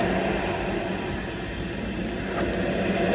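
Steady low background hiss and hum of room noise, dipping slightly in the middle.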